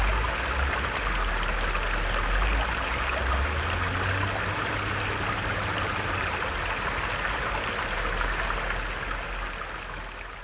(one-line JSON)
{"title": "Weißwasser, Germany - Water pump 6", "date": "2016-10-18 17:51:00", "description": "Water needs to be constantly pumped from the ground around the mine area to prevent flooding. Along this road there is a pump every 100 meters or so.", "latitude": "51.49", "longitude": "14.62", "altitude": "169", "timezone": "Europe/Berlin"}